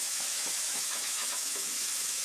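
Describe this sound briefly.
Chopped shallot, ginger, peppers and jalapeño sizzling steadily in hot olive oil in a stainless steel pan. A wooden spoon scrapes and stirs through them a few times.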